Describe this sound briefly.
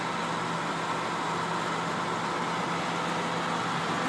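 Flatbed tow truck's engine idling steadily, an even unchanging hum.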